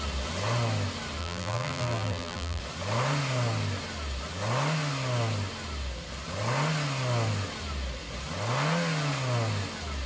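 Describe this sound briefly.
Toyota Estima Lucida engine idling.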